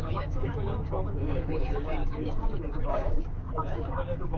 Airport shuttle bus, Frankfurt am Main, Germany - (394) Shuttle bus and announcements
Binaural recording inside a shuttle bus on the Frankfurt airport runway.
Recorded with Soundman OKM + Sony PCM D-100
Hessen, Deutschland, 12 November 2018